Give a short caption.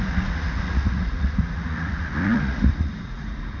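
Motorcycle engine being ridden hard, its pitch repeatedly climbing and dropping as the throttle opens and closes, over a constant low rumble.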